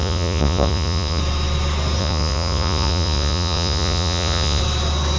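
Steady low machine hum with a faint high whine over it, with two short sharp clicks about half a second in.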